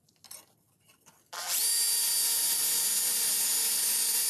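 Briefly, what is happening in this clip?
Rotary tool with a sanding drum running at high speed and grinding rust off the steel jaw of a vernier caliper.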